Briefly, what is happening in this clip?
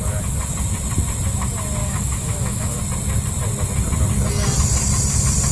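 Y1 diesel railcar under way, heard from inside at the front: a steady low rumble of engine and wheels on the track under a constant hiss.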